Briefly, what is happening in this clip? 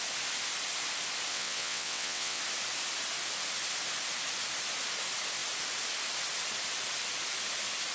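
Waterfall: water pouring over tiered rock ledges into a pool, a steady loud rush of water.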